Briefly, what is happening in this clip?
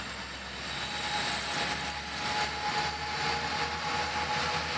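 BNSF diesel freight locomotives approaching and drawing close, a steady engine drone with wheel and rail noise.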